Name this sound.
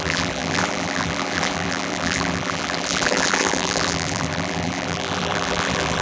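pouring water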